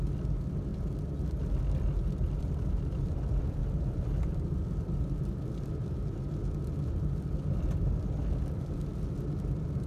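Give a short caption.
Steady in-cab driving noise of a Toyota Tacoma on 35-inch mud-terrain tyres, cruising on a dirt road. A constant low rumble of engine and tyres is heard, with a faint steady high whine over it.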